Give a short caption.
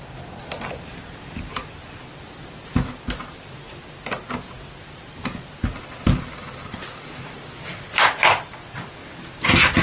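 Small cast-metal parts of a model bandsaw being handled and fitted together by hand: scattered light clicks and knocks of metal on metal and on the bench.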